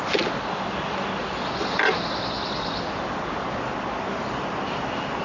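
Two sharp clicks about a second and a half apart, from a small plastic pool fitting knocked against the above-ground pool wall as it is fitted; the second click rings briefly. A steady low hiss runs behind.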